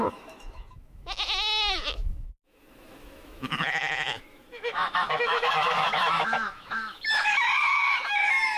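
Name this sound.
chicken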